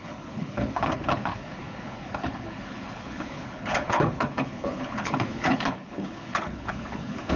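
A motherboard being set into a steel PC case and shifted about, giving a scatter of irregular clicks, knocks and light scrapes as it bumps the case and the I/O shield; the loudest knock comes about three and a half seconds in.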